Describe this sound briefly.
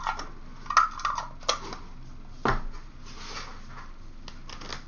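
Hockey card box and packs being handled: a cardboard box opened, wrappers crinkling, and cards and packs set down with irregular sharp clicks and knocks.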